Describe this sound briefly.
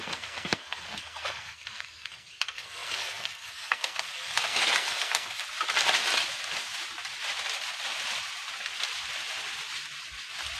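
Knocks and creaks of a bamboo ladder being climbed.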